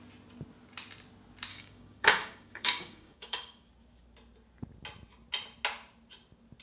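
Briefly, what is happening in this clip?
Hex key working the handlebar stem faceplate bolts: a series of irregular, sharp metallic clicks and ticks as the key seats in the bolt heads and the bolts are turned and snugged down.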